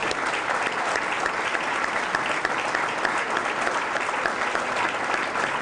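An audience applauding steadily, a dense clatter of many hands clapping, welcoming a speaker to the podium.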